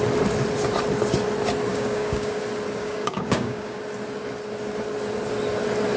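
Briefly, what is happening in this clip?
Water at a rolling boil in a pan with chunks of king oyster mushroom being blanched, a spoon stirring them and knocking lightly against the pan.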